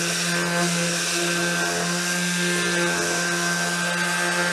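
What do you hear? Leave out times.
Handheld electric sander running steadily against the wooden frame of a folding deck chair, with a constant motor hum.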